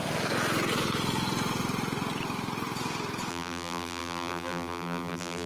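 Small step-through motorbike engine passing by, loudest about a second in and then fading away.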